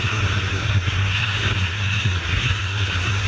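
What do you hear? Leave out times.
Gyroplane engine and pusher propeller running steadily, with wind rushing over the open cockpit.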